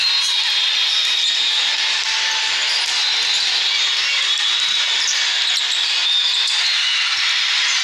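Busy indoor volleyball-hall din: many short high squeaks of sneakers on the court floors and scattered sharp slaps of balls being hit, over a steady wash of crowd noise echoing in the large hall.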